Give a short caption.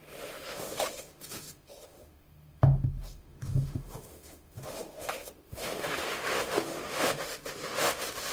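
A pair of sneakers handled with cotton-gloved hands: rustling and scuffing of the shoe material in patches.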